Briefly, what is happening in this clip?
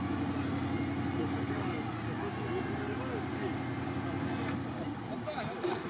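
Lada Niva off-road car's engine running steadily at low revs while the car sits bogged in deep swamp water.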